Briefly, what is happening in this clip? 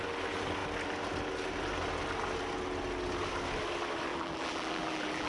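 Jeep Wrangler JL with a 2.0-litre turbo four driving slowly along a dirt trail, heard from a camera mounted outside on its body.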